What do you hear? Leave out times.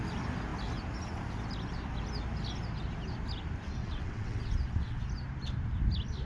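Outdoor ambience of steady noise and low hum.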